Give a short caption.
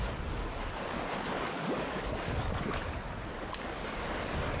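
Ocean waves washing and splashing in the shallows, a continuous rushing noise that swells and eases, with wind rumbling on the microphone.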